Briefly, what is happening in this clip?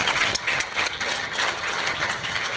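A crowd applauding with many hands clapping.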